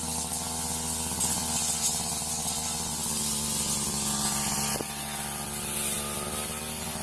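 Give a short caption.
Backpack brush cutter engine running steadily at high speed as the blade cuts through dense weeds. Its pitch rises and dips slightly as the load changes.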